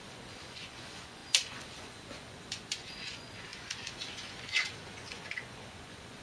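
Scattered light clicks and taps on a wooden floor as a cat plays with a string toy, with one sharper tap about one and a half seconds in and a quick run of small ticks after it.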